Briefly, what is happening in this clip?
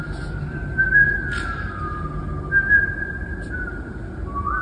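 Whistling through hands cupped at the mouth: long held notes near one pitch, at times two tones sounding together.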